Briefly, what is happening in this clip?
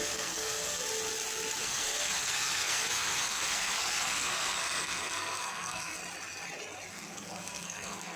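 Dosa batter sizzling on a hot oiled non-stick tawa as it is poured and spread with a ladle.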